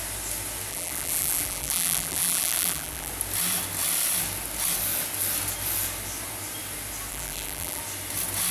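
High-head wig sewing machine stitching hair wefts onto a wig cap in short runs: repeated bursts of rapid stitching over the steady hum of its motor.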